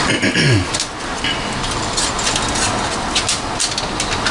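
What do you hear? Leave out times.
A fish being set on a wire rack lined with aluminium foil in a wok.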